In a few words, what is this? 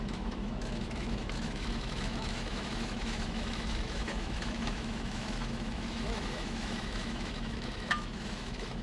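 ambient noise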